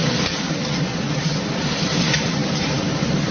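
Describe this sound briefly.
Okra, chicken and pork sizzling in a wok.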